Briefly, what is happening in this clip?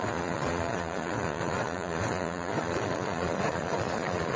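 Small rocky rapids: a steady rush of water over rocks.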